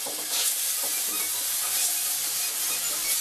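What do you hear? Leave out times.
Marinated lamb chops sizzling in hot oil on a preheated baking tray.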